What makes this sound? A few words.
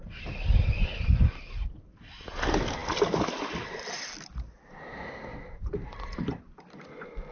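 water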